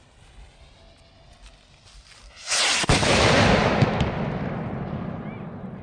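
A large stick-mounted firework rocket going off: a sudden loud rush and sharp bang about three seconds in, then a long fade. The rocket blew up at or just after launch instead of climbing away.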